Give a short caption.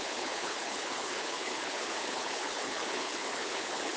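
Small waterfall cascading in several streams over boulders into a pool: a steady, even rush of falling water.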